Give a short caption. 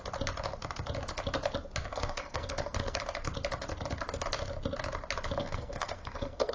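Continuous typing on a Norbauer Norbaforce Mk. III Topre keyboard with stock 45 g Topre domes, Krytox-lubed sliders, Deskeys #3 silencing rings and a wool dampener inside. The keystrokes come in a dense, steady stream.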